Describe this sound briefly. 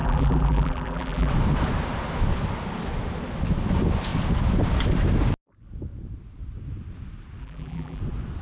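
Wind buffeting the microphone while walking, a loud low rumbling rush.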